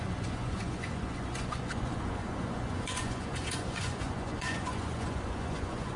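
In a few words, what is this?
metal parts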